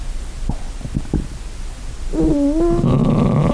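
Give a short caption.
Stomach and intestinal gurgling from active digestion after drinking a lot of probiotic drink. A few short bubbly gurgles come first.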